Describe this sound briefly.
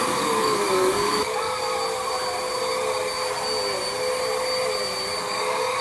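Bissell PowerForce Compact upright vacuum cleaner switched on and running over a rug.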